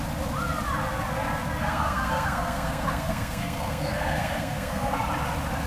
"Round midnight March 25 2020" Soundscape
Chapter XXII of Ascolto il tuo cuore, città, I listen to your heart, city
Wednesday March 25th - Thursday 26nd 2020. Fixed position on an internal terrace at San Salvario district Turin, fifteen days after emergency disposition due to the epidemic of COVID19. Same position as previous recording.
Start at 11:35 p.m. end at 00:21 a.m. duration of recording 45'36''.
25 March 2020, 23:35